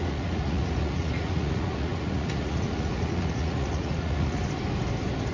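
Steady low rumble of a large container ship's engine passing at a distance, even throughout, with a few faint high ticks above it.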